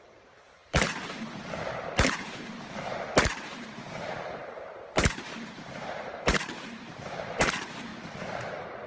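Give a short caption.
Gunshots from a competitor running a 3-gun stage.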